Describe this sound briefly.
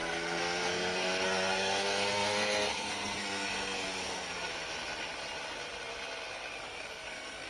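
Small, very loud engine revving up under throttle as the vehicle pulls away, its pitch climbing, dipping and climbing again.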